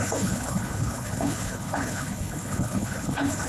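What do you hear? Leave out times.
Wooden spoon stirring food in a pot, with irregular light knocks and scrapes against the pot over a faint steady hiss.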